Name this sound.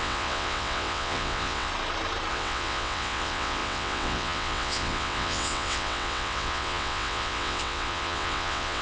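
engine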